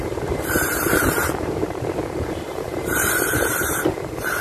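Aerosol throttle cleaner sprayed through its straw onto a throttle body in three short hissing bursts, each about a second long, the last starting near the end.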